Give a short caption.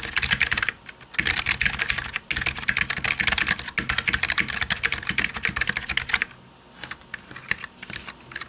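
Fast typing on a Keychron K3 low-profile keyboard with optical white (clicky) switches, resting on a bare desk.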